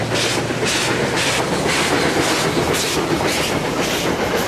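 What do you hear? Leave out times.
Puffing Billy narrow-gauge steam locomotive working across a timber trestle bridge.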